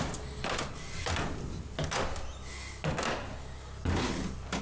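Footsteps on wooden stair treads: about half a dozen thuds, one every half second to a second, the heaviest about four seconds in.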